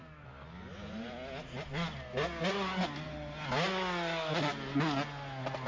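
125cc two-stroke motocross bike engine revving hard around a dirt track, its pitch climbing in repeated rising sweeps with short sudden drops between them as the throttle is worked through jumps.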